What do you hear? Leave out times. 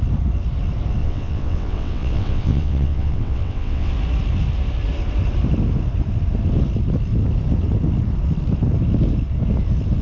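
Steady wind rush buffeting the microphone of a bicycle coasting fast downhill, over road and tyre noise.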